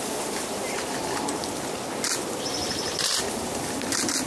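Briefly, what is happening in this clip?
Camera shutter clicking.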